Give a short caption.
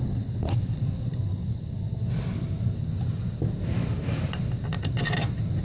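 Scattered light metal clicks and taps as a Holley carburetor's secondary fuel bowl and metering block are handled and fitted by hand.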